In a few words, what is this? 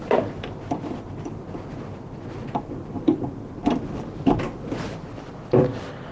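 handling noise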